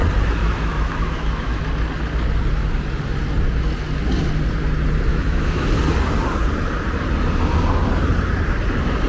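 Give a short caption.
Street traffic on a city boulevard: a steady low rumble of passing cars, with a few vehicles going by closer and louder.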